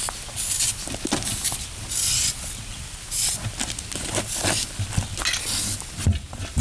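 Short bursts of an aerosol can of starter fluid (ether) hissing as it is sprayed into the gap between a tire's bead and its steel rim, about seven separate squirts. Two low thumps come near the end.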